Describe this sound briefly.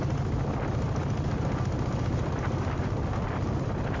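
Royal Enfield Classic 350 UCE's single-cylinder engine running steadily while the bike is ridden, mixed with wind noise buffeting the microphone.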